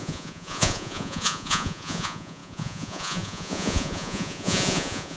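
Large cardboard Tuft & Needle mattress box being tipped and handled: a scatter of knocks and taps on the cardboard, then a rustling scrape near the end as the box and the rolled mattress inside shift.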